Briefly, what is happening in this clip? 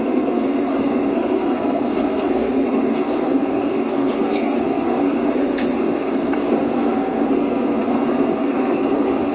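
Small homemade foundry furnace running at melting heat with aluminum strips in its crucible: a steady, unbroken drone.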